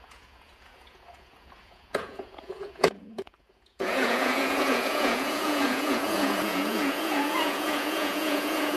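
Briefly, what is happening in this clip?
Small portable blender with its jar fitted to the base: a few clicks.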